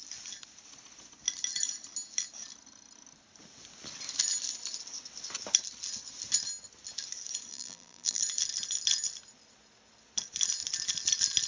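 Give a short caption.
Bell in a small wooden rabbit toy jingling and rattling as it is shaken, in about five bursts with quieter pauses between.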